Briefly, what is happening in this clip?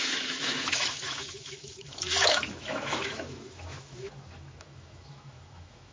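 Two sharp knocks.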